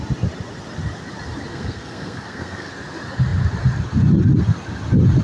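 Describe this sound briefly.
Muddy flash-flood water rushing past in a steady roar.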